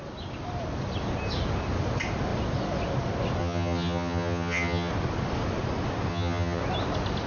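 Scattered short bird chirps over a steady outdoor background hiss, with two sharp clicks about two and four and a half seconds in.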